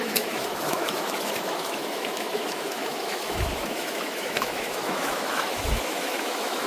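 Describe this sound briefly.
Shallow creek running steadily over rocks and pebbles.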